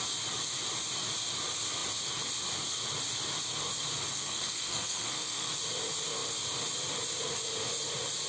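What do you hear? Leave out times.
Loud, steady hiss that holds the same level throughout, with no strokes or changes.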